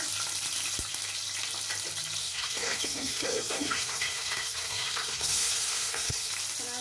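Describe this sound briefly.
Green chillies and mustard seeds sizzling steadily in hot oil in an aluminium pot.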